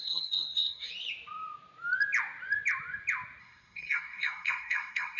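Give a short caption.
White-rumped shama (murai batu) singing loudly.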